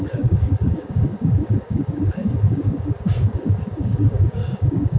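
Jet airliner cabin noise during the climb after takeoff: a loud, uneven low rumble of the engines and rushing air, heard from a window seat over the wing.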